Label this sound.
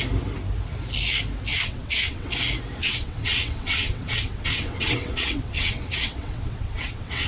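safety razor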